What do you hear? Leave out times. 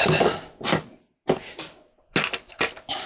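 Clothes dryer drum and parts being handled: a run of short knocks and thunks.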